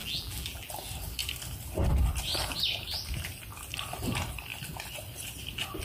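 English bulldog puppies eating raw meat mush from stainless steel bowls: wet chewing and smacking with many small clicks, and one louder thump about one and a half seconds in.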